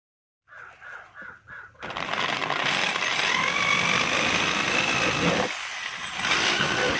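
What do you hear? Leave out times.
Cordless drill boring small holes through a plastic bucket lid.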